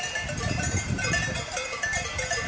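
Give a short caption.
Many cowbells on a herd of brown cows ringing and clanking together unevenly as the cows walk and graze, a dense, continuous jangle of overlapping bell tones.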